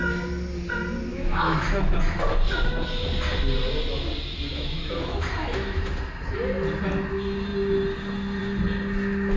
basel, dreispitz, shift festival, zelt, installation im zugwagon - basel, dreispitz, shift festival, installation im zugwagon 02
von denise kratzer&jan jänni in einem zugwagon + publikum
soundmap international
social ambiences/ listen to the people - in & outdoor nearfield recordings